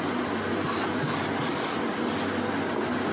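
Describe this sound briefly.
A blank craft mask handled on a wooden table.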